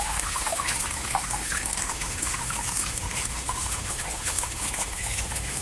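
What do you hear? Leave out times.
Water trickling and splashing steadily as a tiered clay-pot fountain pours into a garden pond.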